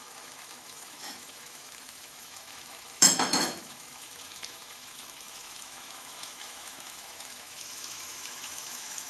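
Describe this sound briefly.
Churro dough sizzling and bubbling as it fries in hot oil.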